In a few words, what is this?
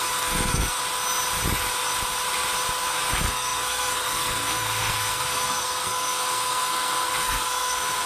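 angle grinder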